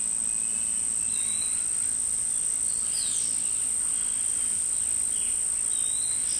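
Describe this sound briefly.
Steady high-pitched drone of insects, with scattered bird calls: short chirps and a few quick downward-sweeping whistles.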